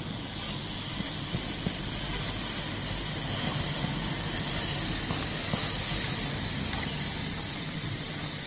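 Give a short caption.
Hornby OO-gauge J94 0-6-0ST model locomotive running on the track: a steady high-pitched electric motor whine over a low wheel rumble.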